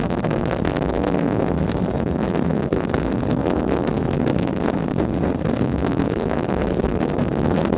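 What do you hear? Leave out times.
Road bike ridden fast over cobblestones, its frame and the bike-mounted camera rattling and clattering without a break, with wind rushing over the microphone.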